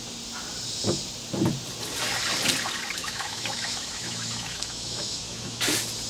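Water poured from a plastic bucket onto the soil of a potted fig tree, splashing and trickling in surges that are strongest about one and a half seconds in and again near the end.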